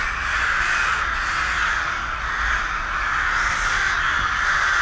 Cukrovarská, Rimavská Sobota, Slovensko - Near the Golden Park Casino
28 December 2020, 14:47